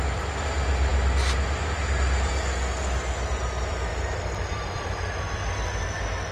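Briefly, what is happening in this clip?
Two Canadian Pacific diesel locomotives passing with an intermodal freight train.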